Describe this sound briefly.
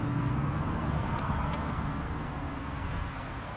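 A road vehicle passing by.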